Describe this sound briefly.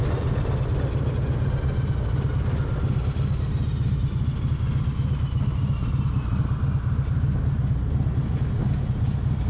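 Motorcycle engine rumbling at low speed heard from the rider's seat.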